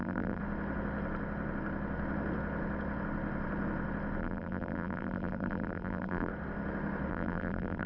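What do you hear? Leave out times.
Tractor engine running steadily under way, a constant low drone with an even pitch throughout.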